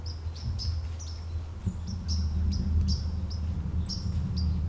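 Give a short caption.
Birds chirping, many short high calls in quick, irregular succession, fading in from silence.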